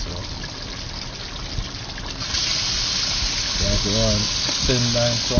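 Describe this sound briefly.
A pot of stew pork bubbling at a boil.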